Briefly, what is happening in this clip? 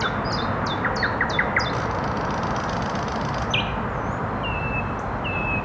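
Thrush nightingale singing: phrases of fast repeated clicking notes and short whistles, with pauses between phrases.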